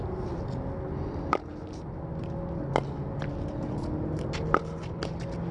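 Pickleball paddles striking a plastic ball in a rally: three sharp pocks about a second and a half apart, with fainter ticks between, over a steady low hum.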